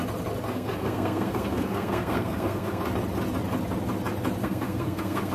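Electric meat grinder motor running steadily, with a continuous crunching crackle as crumbly material is forced through the auger and out of the cutting plate.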